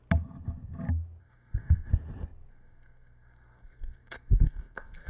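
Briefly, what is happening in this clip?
Close-miked eating sounds: scattered clicks and soft knocks of a metal spoon scooping rice from a plastic takeout tray.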